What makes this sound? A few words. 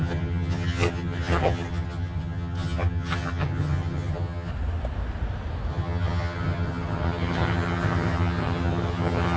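car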